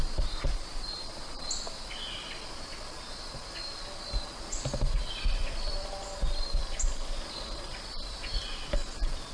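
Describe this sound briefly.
Woodland ambience: a steady high insect trill.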